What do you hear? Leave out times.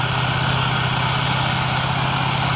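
Kirovets K-700 tractor's turbo-diesel engine running flat out under full load as it drags a tractor-pulling brake sled, a loud, steady drone that does not let up.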